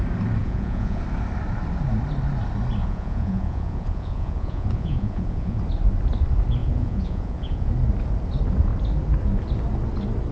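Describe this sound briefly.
Outdoor park ambience dominated by a steady low rumble on the microphone, with faint voices of people in the distance and scattered small high chirps.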